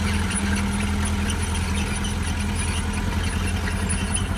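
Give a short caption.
Komatsu D20P bulldozer's diesel engine running at a steady pitch, swelling slightly in loudness now and then.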